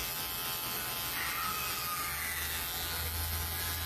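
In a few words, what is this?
hair clipper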